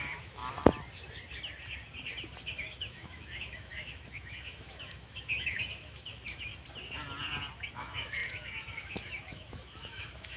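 Small birds chirping continuously in quick short calls, with faint voices talking now and then. A single sharp click about a second in.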